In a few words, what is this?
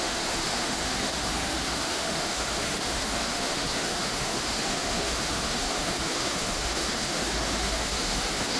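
stream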